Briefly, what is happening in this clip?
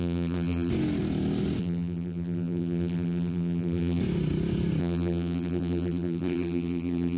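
Off-road dirt bike engines revving hard under load on a steep rocky climb, the pitch repeatedly rising and falling as the throttle is worked.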